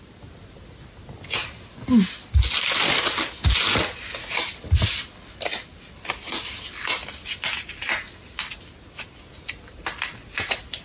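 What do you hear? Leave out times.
Stickers and planner paper being handled: scattered light clicks and taps on the desk.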